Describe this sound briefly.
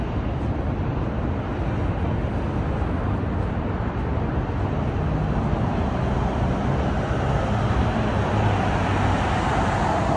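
City street traffic: a steady wash of passing cars and engine hum.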